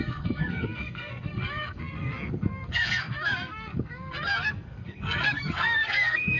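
A flock of seagulls calling, many short squawks overlapping, with louder clusters of calls about midway and again near the end.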